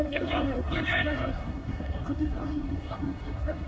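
Men's voices calling out in the open air: two short loud calls in the first second and a half, then fainter scattered voices, over a steady low rumble.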